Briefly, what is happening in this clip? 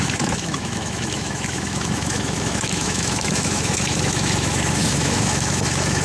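Outboard motor idling steadily.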